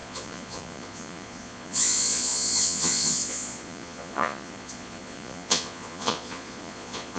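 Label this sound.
electric screwdriver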